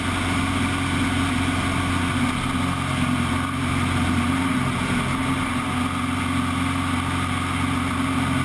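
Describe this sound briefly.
Extra 200's four-cylinder Lycoming engine and propeller running steadily in flight, heard from inside the cockpit.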